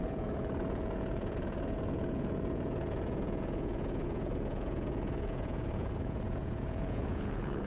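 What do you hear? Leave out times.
Helicopter engine and rotor running loudly and steadily, with a steady tone over the noise.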